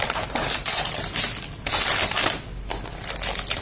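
Clear plastic packaging bags crinkling as they are handled, in dense crackling bursts for about two and a half seconds, then a few lighter crackles that die away.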